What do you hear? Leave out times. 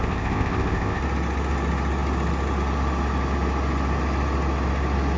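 JCB JS205 tracked excavator's diesel engine running under load while it works its hydraulics, swinging and levering itself off a trailer.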